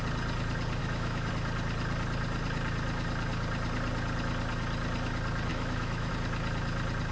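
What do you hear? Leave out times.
Kubota diesel engine idling steadily, with no change in speed.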